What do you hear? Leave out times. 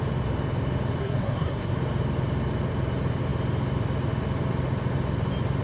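Fire engine's diesel engine running steadily at the hydrant-supplied fireground, driving its pump to supply the charged hose lines; a loud, even low hum that does not change.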